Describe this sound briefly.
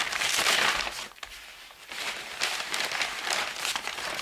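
Paper burger wrapper and napkins crumpled up in the hands, crinkling in stretches with short pauses.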